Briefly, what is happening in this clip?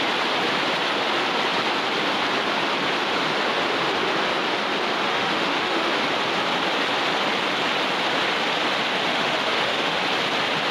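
Fast mountain torrent rushing over rocks and small cascades: a steady, even rush of water.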